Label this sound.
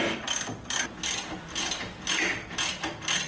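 ratchet wrench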